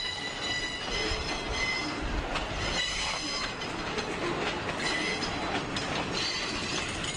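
Freight cars rolling past: loaded pulpwood flatcars and covered hoppers. Their wheels give a steady rumble and clatter, with high squealing tones that come and go.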